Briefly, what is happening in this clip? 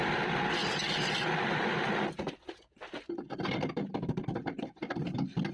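Metal lathe cutting a metal flange: a steady run of machining noise from the turning spindle and the tool in the cut.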